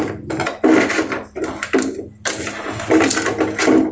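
A hand kneads and rubs spices into raw chicken leg pieces in a stainless steel bowl: a series of wet squishing, rubbing strokes, with a longer stretch of steady rubbing in the second half.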